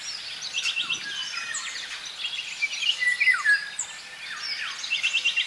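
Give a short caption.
Small birds singing in a chorus of short chirps, trills and down-slurred notes.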